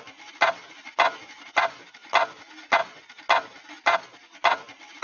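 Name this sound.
clock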